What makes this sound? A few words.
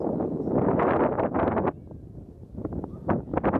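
wind noise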